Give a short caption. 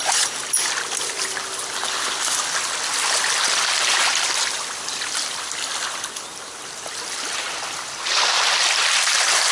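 Small waves washing onto the grassy riverbank.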